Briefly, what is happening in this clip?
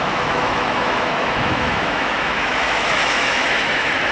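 Two DE15 diesel-hydraulic locomotives hauling a loaded ballast train as it approaches.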